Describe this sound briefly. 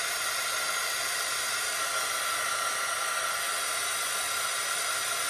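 Electric heat gun running steadily, blowing hot air: a fan rush with a steady whine on top.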